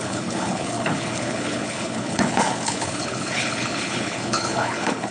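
Food sizzling on a hot hibachi teppanyaki griddle, a steady frying hiss, with a few sharp clinks of a metal spatula on the steel plate: two close together about two and a half seconds in and one near the end.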